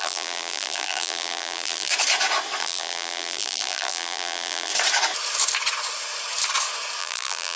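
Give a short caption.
A kitchen knife chopping green onions and perilla leaves on a wooden cutting board: a long run of sharp, uneven knocks.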